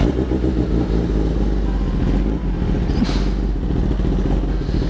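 Kawasaki ZX-10R's 998 cc inline-four engine, fitted with an Austin Racing aftermarket exhaust, running at idle with a steady, deep rumble.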